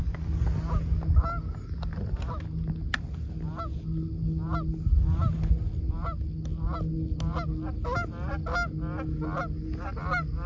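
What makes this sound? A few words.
goose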